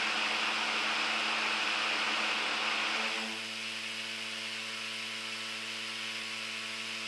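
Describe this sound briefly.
VENTRY 20-inch electric 1.5 hp positive-pressure fan running at full speed with its guard covered by a vinyl sheet: a loud, rough rushing noise, the sound of propeller starvation as the blocked propeller is starved of air.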